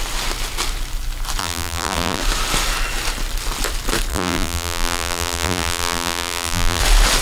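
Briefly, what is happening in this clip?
Plastic bubble wrap crinkling and tearing as it is cut open with a utility knife and pulled away in layers, with irregular sharp crackles throughout.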